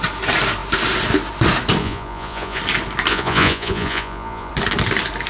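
Bacon packaging (a cardboard sleeve and plastic film pack) being opened and handled: irregular crackling and clicking, with one sharper snap about one and a half seconds in.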